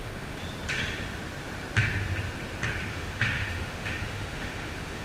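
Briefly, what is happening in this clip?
Basketball bouncing on an indoor gym floor with sneakers squeaking, heard as a handful of short, irregular knocks and squeaks in an echoing hall.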